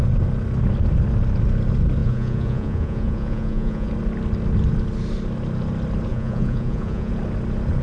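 Fishing boat's motor running steadily, a low, even drone.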